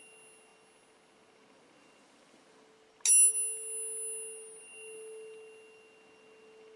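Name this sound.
tuning fork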